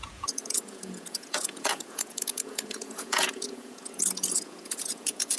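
An old pair of scissors cutting thin aluminum sheet: a quick, irregular run of sharp metallic snips and crinkles, the loudest about one and a half seconds in.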